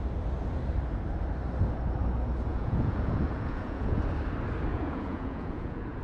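City street traffic: a vehicle passing close by, swelling about halfway through and then fading, over a steady low rumble.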